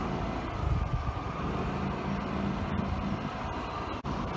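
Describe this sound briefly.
Road vehicle on the move: a steady low engine and road rumble.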